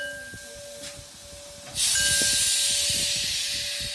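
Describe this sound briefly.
Steam locomotive standing with steam escaping.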